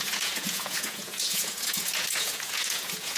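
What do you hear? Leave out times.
Six-week-old Labradoodle puppies eating kibble from a stainless steel feeding saucer: a busy, irregular run of crunches and clicks, with paws shuffling on newspaper.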